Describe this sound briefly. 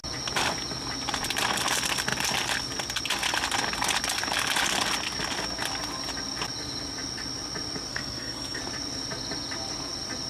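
Crickets trilling steadily on one high pitch.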